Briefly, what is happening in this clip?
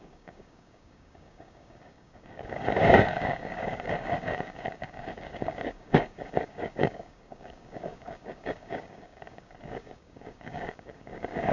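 Muffled underwater sound picked up by a camera held submerged in a creek: scattered small clicks and knocks.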